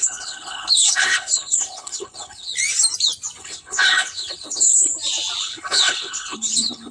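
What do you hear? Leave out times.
Blue-crowned hanging parrots giving short, shrill, high-pitched chirps over and over, mixed with hens clucking and a rooster crowing.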